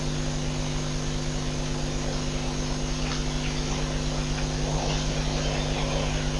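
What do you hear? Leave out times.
Steady electrical mains hum: a loud, unchanging buzz of several fixed pitches, with only faint scattered sounds beneath it.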